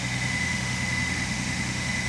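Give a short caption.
Roll-off truck's diesel engine running at raised revs while its hydraulic hoist pulls a loaded roll-off dumpster onto the bed, with a steady whine over the engine note.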